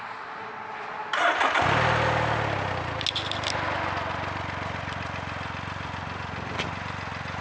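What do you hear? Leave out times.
Can-Am Ryker 900 ACE's Rotax three-cylinder engine started.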